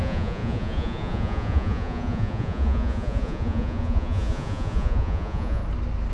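Open-top double-decker tour bus running along a city street, heard from its upper deck: a steady engine rumble with a low hum, mixed with road and traffic noise. The sound cuts off abruptly near the end.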